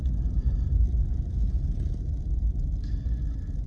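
Steady low rumble inside the cab of a Chevy Silverado 1500 pickup driving over a snow-covered road: engine and tyre noise.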